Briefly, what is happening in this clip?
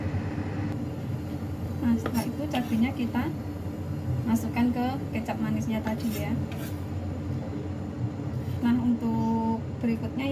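Kitchen knife chopping red chillies finely on a wooden chopping board.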